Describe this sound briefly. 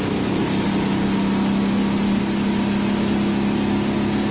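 1963 Chevy C10's 235 straight-six engine at full throttle, heard from inside the cab, accelerating hard from a standstill.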